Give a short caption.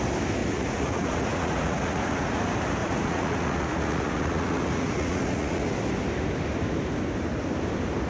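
Rushing white water of a muddy mountain stream cascading over boulders: a steady, even rush of water with no break.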